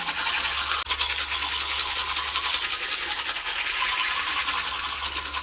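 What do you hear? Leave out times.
A toothbrush scrubbing rapidly against teeth, a fast, continuous brushing rasp with no pause.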